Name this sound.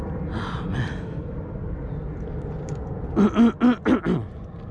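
human voice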